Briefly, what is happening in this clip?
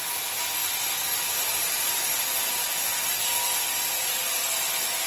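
Sawmill band saw cutting lengthwise through a rotten johar log: a steady hiss of the blade in the wood over the running machine.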